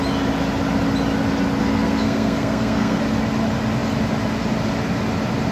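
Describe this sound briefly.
Volvo crawler excavator's diesel engine running steadily under load as the machine climbs its tracks onto a tilted truck deck.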